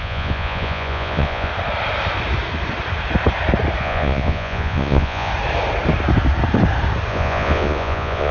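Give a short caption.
Jet airliner's engines running as it moves along the runway.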